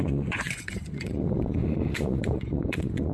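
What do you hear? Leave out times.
Pumps grinding small plastic toy farm pieces and clear toy greenhouse panes into dirt, with a string of sharp cracks and snaps, about a dozen, over a steady low rumble.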